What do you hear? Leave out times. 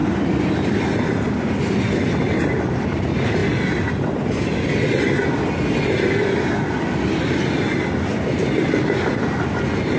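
Container freight train running past at close range: a steady loud rumble of steel wheels on the rails, with a repeating beat as the wagons' wheelsets roll by.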